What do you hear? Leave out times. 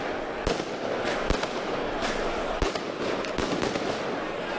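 Firecrackers going off among a large crowd of football supporters.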